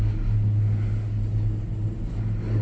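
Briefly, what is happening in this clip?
Steady low hum and rumble inside a cable-car gondola cabin as it travels along the rope.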